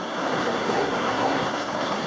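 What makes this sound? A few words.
waterfall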